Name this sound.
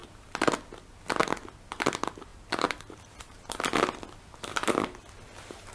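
hairbrush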